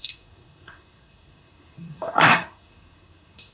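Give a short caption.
Small stones being handled on a tabletop.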